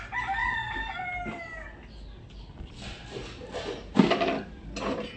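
A rooster crows once, about half a second in, a call of about a second and a half with a slightly falling pitch. A few seconds later come several clattering knocks, the loudest about four seconds in.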